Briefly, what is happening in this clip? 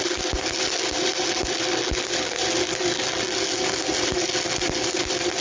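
Stick (shielded metal arc) welding arc running a vertical-up bead, a steady crackle and sizzle with frequent sharp pops over a steady hum.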